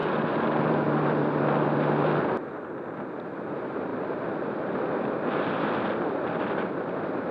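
Model ASW 28 glider's nose motor and propeller running under power with the rush of air past the airframe; about two and a half seconds in the motor cuts and the sound drops sharply. What remains is the rush of air as it glides, swelling and fading.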